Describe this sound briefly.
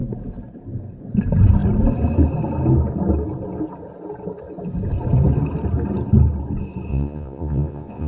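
Scuba diver breathing through a regulator underwater: a steady gurgle of exhaled bubbles.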